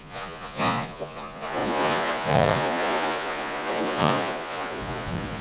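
Przewalski's horses wading and drinking in shallow water, hooves splashing in a rushing noise that builds about one and a half seconds in and eases off near the end, with a few short low animal sounds among the splashes.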